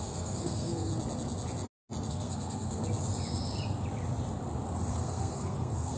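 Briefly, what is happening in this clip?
Insects chirring in a steady high-pitched chorus.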